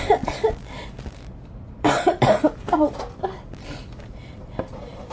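A person coughing in two short fits, the second one, about two seconds in, louder and longer.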